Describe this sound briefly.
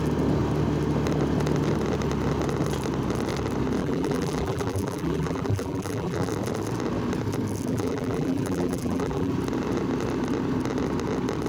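Small motorcycle engine running steadily while riding over a bumpy dirt track, with wind noise over it.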